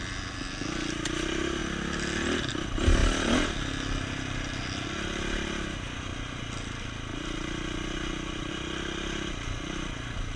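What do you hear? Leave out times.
Dirt bike engine heard from on the bike, revving up and falling back again and again as it rides a rough dirt trail.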